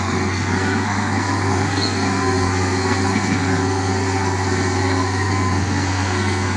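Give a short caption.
Volvo EW180 wheeled excavator's diesel engine running steadily while the machine works its boom and bucket digging.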